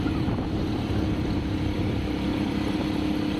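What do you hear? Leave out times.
Quad-bike (ATV) engines running steadily under way on a sandy trail, with a constant low rumble.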